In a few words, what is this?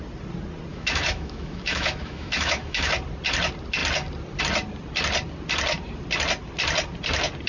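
sewing machine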